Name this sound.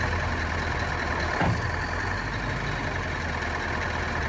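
truck engine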